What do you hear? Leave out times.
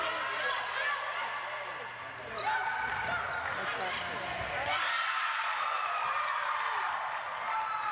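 Volleyball rally on a hardwood gym court: the ball is struck and bounces on the floor, over players calling and spectators shouting.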